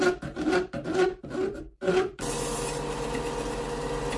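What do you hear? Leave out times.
Workshop tool sounds across several cuts. A small power tool runs steadily.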